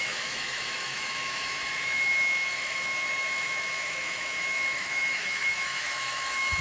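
AEG Ultimate 8000 cordless handheld vacuum with its small brush attachment running, a steady motor whine over the suction rush. Near the end it is switched off, and the whine falls in pitch as the motor spins down.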